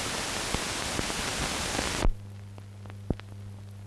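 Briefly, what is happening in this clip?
Steady hiss with scattered clicks and pops from the blank soundtrack of a silent newsreel film.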